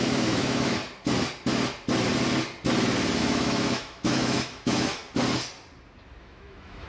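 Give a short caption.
Pneumatic impact wrench run in about eight bursts.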